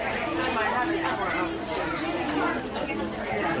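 Indistinct chatter of several people talking at once, a steady murmur of voices.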